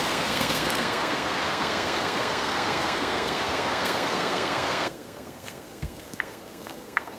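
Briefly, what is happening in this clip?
Steady rushing noise of water, such as rain or a stream, that changes level abruptly several times.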